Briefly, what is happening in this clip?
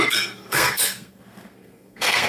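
Dishes and cutlery clattering.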